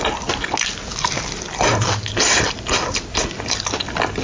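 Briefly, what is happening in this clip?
Close-up biting and chewing of sauced fried chicken (yangnyeom chicken): crisp crunches of the fried coating between quieter chewing.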